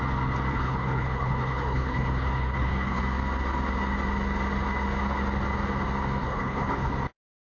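Stationary locomotive running: a steady low hum with a steady high whine over it, cut off abruptly about six and a half seconds in.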